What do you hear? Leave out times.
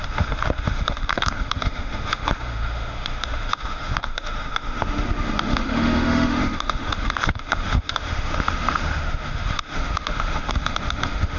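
Dirt bike engine heard from on the bike while being ridden along a rough trail, its pitch rising and falling as the rider works the throttle. Frequent sharp knocks and clatter come through as the bike goes over the bumpy ground.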